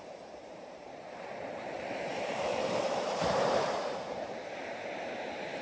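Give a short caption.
Small surf breaking and washing up a sandy beach.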